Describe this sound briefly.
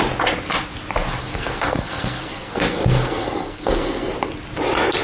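Leatherman Raptor-style rescue shears snipping and crunching through thick denim, with irregular sharp clicks of the blades closing.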